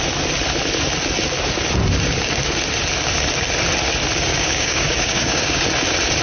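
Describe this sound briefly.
Egg-battered bread frying in hot oil in a pan.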